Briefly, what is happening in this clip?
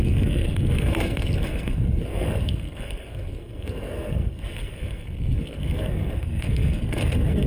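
Mountain bike rolling fast down a dirt forest trail: a steady low rumble of tyres on dirt and wind on the microphone, with scattered clicks and knocks from the bike rattling over bumps.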